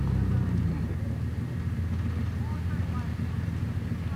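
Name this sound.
SUV engine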